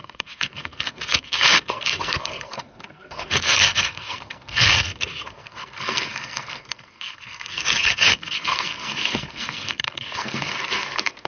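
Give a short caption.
Handling noise.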